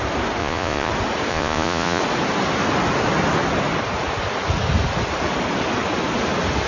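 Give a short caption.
Sea waves breaking and washing onto the shore.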